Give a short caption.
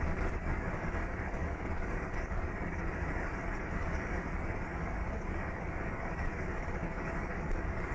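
Steady engine and road noise inside a Scania truck cab cruising at about 77 km/h, the engine holding around 1200 rpm.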